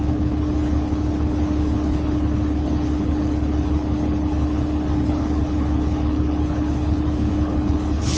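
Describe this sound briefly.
Interior of a New Flyer Xcelsior XDE60 diesel-electric hybrid articulated bus (Cummins ISL9 engine, Allison H 50 EP hybrid drive) standing still with a steady drivetrain hum and drone.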